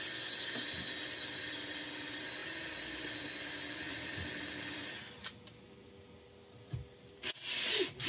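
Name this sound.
power drill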